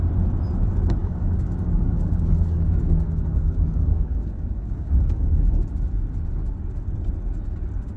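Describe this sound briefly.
A car driving at highway speed, heard from inside the cabin: a steady low road and tyre rumble with a faint engine hum.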